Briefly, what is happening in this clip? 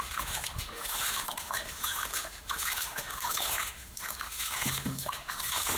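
Water sloshing and splashing in a sink as hands rub and scoop bathwater over a small monkey, in irregular bursts throughout.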